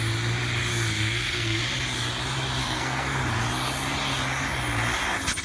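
Competition pulling vehicle's engine running hard at high revs, a loud steady drone with a high whine over it. It drops away sharply about five seconds in.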